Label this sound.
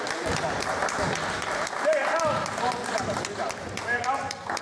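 crowd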